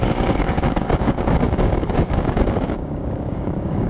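Motorcycle riding at highway speed: wind buffeting the microphone over the engine's running rumble. About three seconds in the high hiss drops away abruptly and the low rumble goes on.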